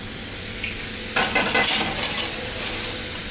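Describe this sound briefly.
Marinated eggplant slices sizzling on a hot griddle pan as they are laid down.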